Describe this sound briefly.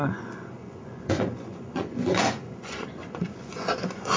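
Light metal clatter and knocks as the aluminium lid of the amplifier's case is lifted off and set aside.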